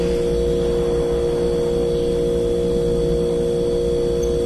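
A steady background hum made of a few unchanging tones, with nothing else heard.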